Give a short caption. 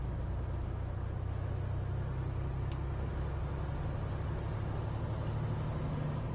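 Diesel semi truck's engine heard from inside the cab while driving, running steadily under load.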